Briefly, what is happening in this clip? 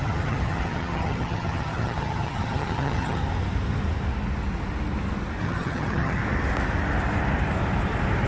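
Steady road traffic noise with a heavy low rumble.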